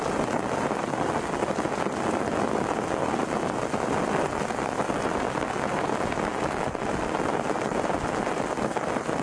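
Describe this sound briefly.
Heavy rain pouring down in a steady, dense hiss that does not let up.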